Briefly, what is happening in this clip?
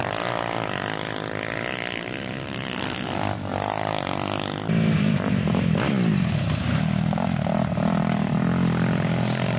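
Engines of racing quad bikes revving hard and easing off as they run the dirt track, the pitch climbing and falling again and again.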